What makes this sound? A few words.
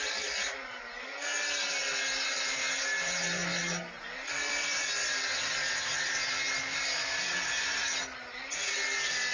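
grinder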